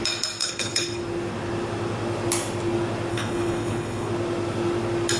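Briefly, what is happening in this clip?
Glass bowls and spoons clinking as dishes are handled on a table.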